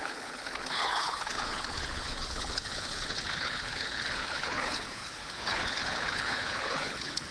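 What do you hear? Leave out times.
Trek Slash 9.8 mountain bike descending a dirt trail: tyres rolling over dirt with the bike rattling and knocking over bumps.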